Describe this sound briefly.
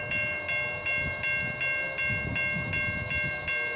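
Railroad crossing bell ringing in rapid, even strokes as the crossing gates come down.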